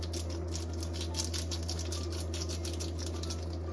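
Pots on an electric stove crackling and bubbling, a dense run of small irregular clicks, over a steady low electrical hum.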